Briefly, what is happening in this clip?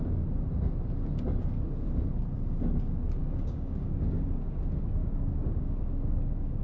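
A diesel railcar's engine runs under power with a steady drone.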